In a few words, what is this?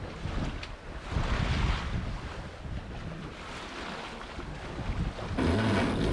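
wind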